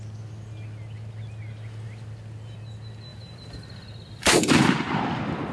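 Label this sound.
shotgun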